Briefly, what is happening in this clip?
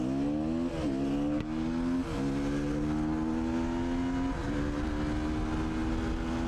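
KTM Duke 200's single-cylinder engine, remapped with a Powertronic ECU, accelerating at full throttle through the gears.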